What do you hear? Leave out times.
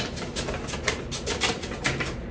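A paper envelope and card being handled and folded: a run of irregular crisp rustles and light clicks.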